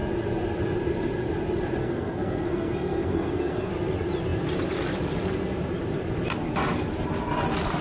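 Steady low roar of a gas burner under a large cooking pot, with two sharp metal clinks about two thirds of the way through. Near the end, thick tomato gravy is poured from one pot into another.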